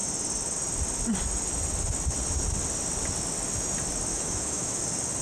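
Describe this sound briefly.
Steady high-pitched drone of a forest insect chorus.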